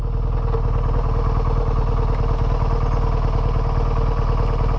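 BMW motorcycle engine running steadily while the bike is ridden along a road, heard from the rider's seat.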